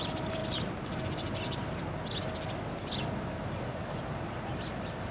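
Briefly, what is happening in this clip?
Small birds chirping: many short, high chirps scattered throughout, over a steady low background noise.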